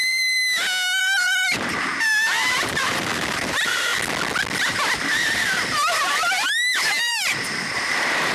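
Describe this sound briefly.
Two young women screaming on a Slingshot reverse-bungee ride.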